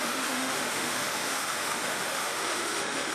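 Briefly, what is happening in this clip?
Corded electric drill driving a hole saw through steel channel lubricated with cutting fluid.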